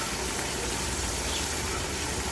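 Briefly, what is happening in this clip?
Sliced onions frying in hot oil in a large aluminium pot over a gas burner: a steady sizzling hiss.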